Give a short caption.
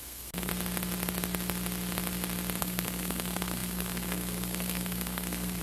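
Recording noise on a silent home-movie transfer: faint hiss.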